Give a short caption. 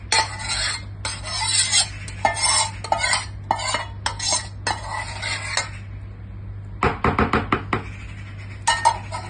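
A utensil scraping and clinking against a small steel pot as melted chocolate is emptied into a plastic mixing bowl.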